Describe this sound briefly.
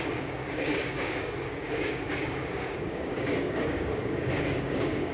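Passenger train running at speed over a steel truss river bridge: a steady rumble with wheels clicking repeatedly over the rail joints.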